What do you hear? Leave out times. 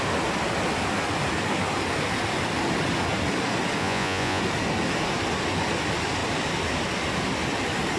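Mountain stream rushing over rocks.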